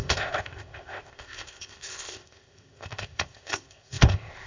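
A low rumble dies away within the first second, and then car keys jangle and click. A single sharp thump comes a little after four seconds.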